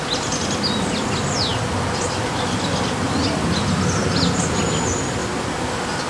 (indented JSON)
{
  "title": "Mountain blvd. sound",
  "date": "2010-03-17 04:45:00",
  "description": "Mountain blvd. ambience with dogs, birds, rooster, kids from day care, airplanes, cars and the bees in the cherry tree",
  "latitude": "37.79",
  "longitude": "-122.18",
  "altitude": "87",
  "timezone": "US/Pacific"
}